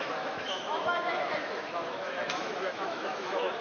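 Voices and chatter echoing in a large sports hall, with a few dull thumps in the first second and a sharp click about two and a half seconds in.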